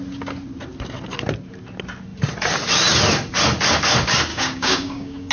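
Ryobi cordless drill driving a screw to fasten a shade's motor bracket: a loud whir about two and a half seconds in, then a quick run of short bursts, about six a second, as the screw is run home.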